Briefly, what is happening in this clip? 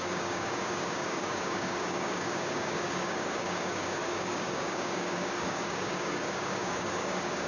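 Cremation retort running: a steady rushing noise from its burners and blowers.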